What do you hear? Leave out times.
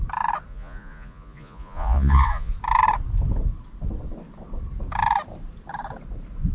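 Sandhill cranes calling: short rolling, trilled notes, about six of them, over gusts of wind buffeting the microphone.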